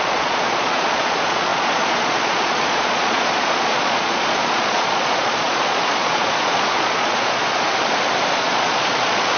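Steady rushing of a waterfall: an unbroken, even hiss of falling water that holds the same level throughout.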